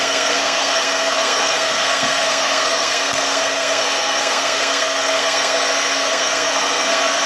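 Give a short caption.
Electric heat gun blowing steadily, heating a Kydex mag carrier to soften it for bending, with a couple of faint clicks.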